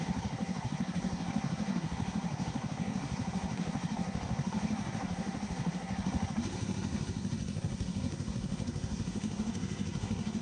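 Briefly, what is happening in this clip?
Excavator's diesel engine running steadily at idle.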